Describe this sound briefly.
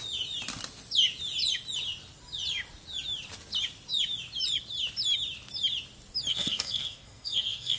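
Two chickens fighting.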